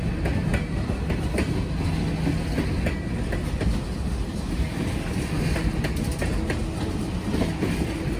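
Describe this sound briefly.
Freight train cars rolling past close by.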